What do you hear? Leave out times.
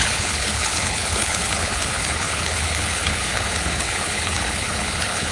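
Tuna and potato curry sizzling steadily in an enamelled cast-iron pot on the stove.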